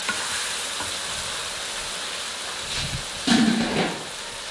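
Tomato-and-spice masala sizzling steadily as it fries in oil in a wok, now cooked down, stirred at first with a wooden spatula, with a brief louder bump about three and a half seconds in.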